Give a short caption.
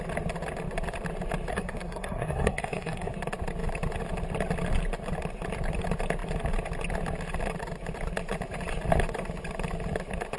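Kickbike rolling fast over a bumpy grass trail: a steady rumbling rush of wheels and wind on the camera, with a few sharp knocks as it jolts over the ground.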